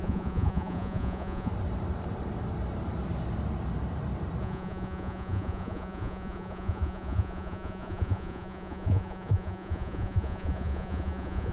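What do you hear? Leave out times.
Steady low rumble of engine and road noise inside a moving car's cabin.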